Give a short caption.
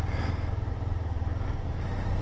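Motorcycle engine idling steadily with the bike at a standstill in traffic.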